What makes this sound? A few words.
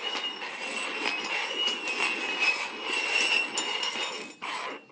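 metal cups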